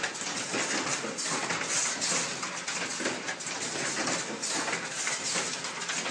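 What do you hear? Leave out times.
Automatic three-pin plug insert crimping machine running: a steady, dense clatter of rapid clicks and knocks from its air-driven cylinders and crimping heads.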